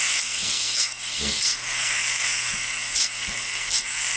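Compressed air hissing steadily from a leak in the pendant control's air hose on an Ingersoll pneumatic chain hoist, with a few light clicks of handling.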